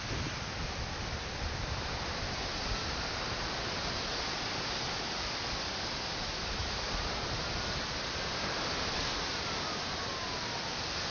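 Ocean surf washing onto a sandy beach: a steady, even rushing with a few faint gliding high tones now and then.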